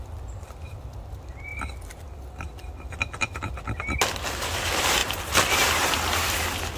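Small clicks and leaf rustling from hands working at the ground. About halfway through, loud crinkly rustling and flapping of nylon tent fabric being pulled out and shaken begins, and it goes on to the end.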